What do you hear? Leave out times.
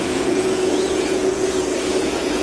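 Steady din of a large indoor hall with electric RC drift cars driving, their motors giving short rising and falling whines over the background noise.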